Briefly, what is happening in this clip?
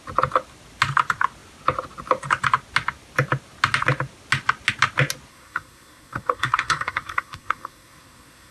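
Royal Kludge RK61 mechanical keyboard being typed on.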